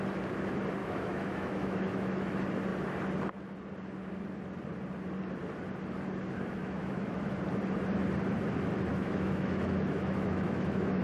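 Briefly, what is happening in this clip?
Great Lakes self-unloading bulk freighter Algoma Conveyor passing close by: a steady low engine hum under an even rushing noise.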